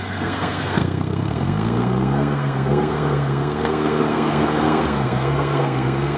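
Off-road vehicle engine revving up about half a second in and then holding a steady pitch under load while wading through deep water.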